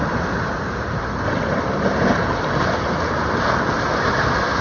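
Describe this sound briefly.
Surf breaking over rock ledges and washing up onto the sand in a steady rush.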